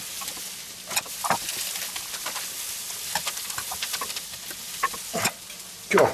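Steady sizzle of food frying in a pan, with a few short knocks and scrapes of a stainless-steel burger press being pressed and lifted off a patty, the loudest about five and a half seconds in.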